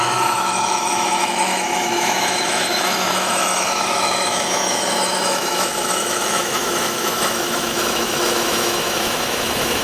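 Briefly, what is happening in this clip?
Bandsaw running and cutting through a sheet of wood: a loud, steady machine noise with a few steady tones.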